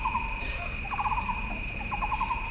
內湖區湖濱里, Taipei City - Community and Parks
Frogs sound, Insects sound, Birdsong, Dogs barking, Traffic Sound
Taipei City, Taiwan, 4 May 2014